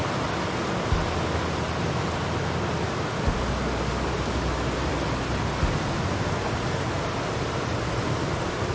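Whitewater rapids rushing steadily beside the trail, with a few soft low thumps.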